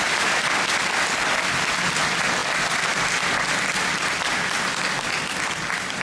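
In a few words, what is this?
applause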